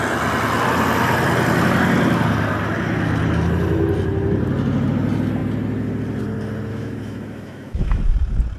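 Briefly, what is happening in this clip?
Toyota LandCruiser 79 series four-wheel drive driving along a soft sand track.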